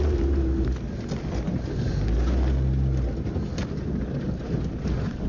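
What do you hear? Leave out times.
Pontoon boat's outboard motor running under way, its pitch shifting several times with the throttle, with sharp cracks and knocks of thin ice breaking against the aluminium pontoons.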